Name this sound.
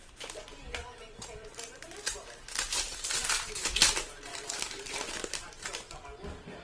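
packaging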